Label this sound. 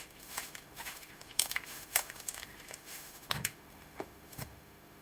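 slime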